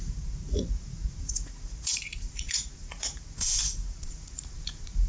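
Irregular metallic clicks and taps from a vintage Snap-on F-71-D 3/8" drive ratchet being turned and handled by hand. About three and a half seconds in comes one loud, sharp click as a socket is pushed onto the square drive and caught by its ball detent.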